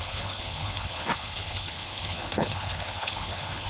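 Onions, green chillies and dried red chillies sizzling steadily as they fry in oil in a stainless steel kadai. A metal spatula knocks against the pan twice, the louder knock about two and a half seconds in.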